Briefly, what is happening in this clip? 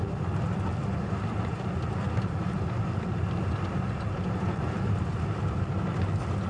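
Underground mine vehicle running steadily through a coal mine tunnel, a continuous low rumble.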